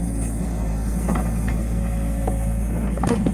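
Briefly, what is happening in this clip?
New Holland Kobelco E50.2 mini excavator's diesel engine running steadily while its hydraulic tilting ditch bucket scrapes the bank. A few sharp knocks stand out.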